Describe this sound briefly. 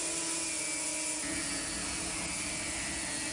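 Quadcopter drone (the FireDrone prototype) hovering, its rotors giving a steady buzzing whine.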